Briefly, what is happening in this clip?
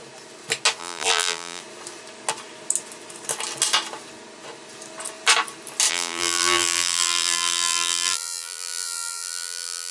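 Small clicks, taps and scrapes as hubcaps and wheels are pried off a pressed-steel toy car with a small hand tool.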